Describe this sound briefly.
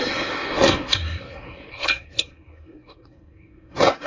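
Plastic front bezel of a desktop computer case being pried and pulled off its steel chassis: scattered sharp plastic-on-metal clicks and clacks.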